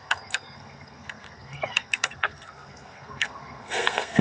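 Small scattered clicks and taps as a fishing hook and bait are handled close to the microphone, then a brief louder rustle with a couple of knocks about four seconds in, over a steady faint high hiss.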